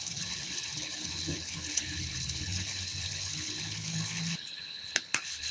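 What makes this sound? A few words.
frying pan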